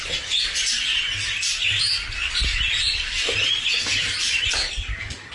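Many small birds chirping and chattering continuously, with a few light clicks and knocks in between.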